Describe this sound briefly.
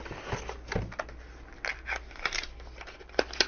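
Cardboard packaging and paper being handled: scattered rustling, scraping and small taps as the box insert is moved and a packed item is lifted out of the box.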